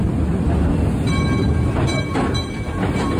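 Calico Mine Train ride cars rolling along their track with a steady low rumble and a few clacks. About a second in, a steady high tone sounds for about a second and a half, then fades.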